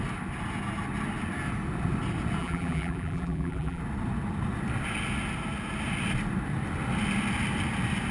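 Wind from the paraglider's airspeed rushing over the action camera's microphone: a steady low rumble, with a brighter hiss swelling twice in the second half.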